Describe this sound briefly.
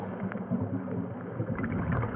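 Scuba regulator breathing underwater.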